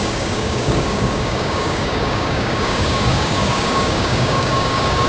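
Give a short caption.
N700-series Shinkansen bullet train pulling in alongside a station platform: a steady rush of wheels and air as the cars pass.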